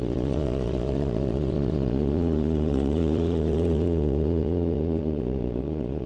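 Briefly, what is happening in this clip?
BMW S1000RR's inline-four engine and exhaust heard from the rider's seat at modest revs in traffic.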